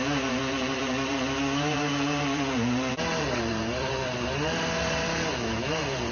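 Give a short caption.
Husqvarna 3120XP two-stroke chainsaw running hard as it cuts through a thick trunk, its pitch wavering under load.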